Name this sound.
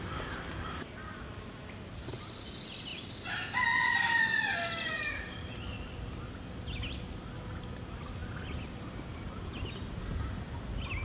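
rooster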